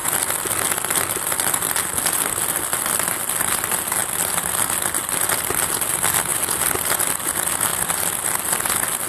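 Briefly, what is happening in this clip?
Dozens of ping pong balls falling and bouncing on a tile floor: a dense, unbroken clatter of many small clicks.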